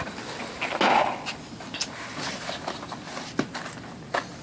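Small cardboard boxes of cartridges being handled and set down: one sharp knock about a second in, then a few lighter taps and clicks.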